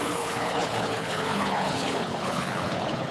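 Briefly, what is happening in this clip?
A pack of super late model stock cars racing on a short oval, their V8 engines running continuously with the pitch rising and falling as the field circles. Several cars sweep past close by, their engine note swooping down as each goes by.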